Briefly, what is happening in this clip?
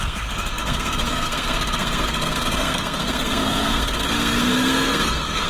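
Dirt bike engine running under the rider, its pitch rising again and again as the throttle is opened through the gears.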